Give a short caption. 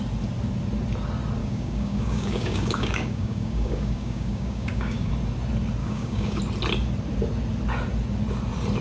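Slurping of ramen noodles and broth from a small ceramic bowl, with scattered clinks of a spoon and ladle against the bowls. A steady low hum runs underneath.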